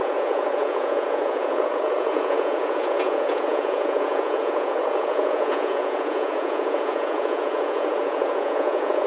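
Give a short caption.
JCB 3DX backhoe loader's diesel engine running steadily while the backhoe digs, with a few light clicks scattered through it.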